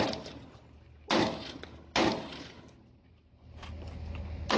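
Rifle shots: the tail of a quick string of shots at the start, then three single shots, about a second in, just after two seconds and near the end, each with a short ringing echo.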